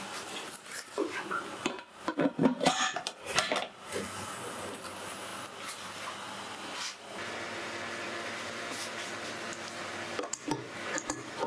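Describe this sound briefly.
Metal utensil and lid clatter on a stainless steel pressure cooker.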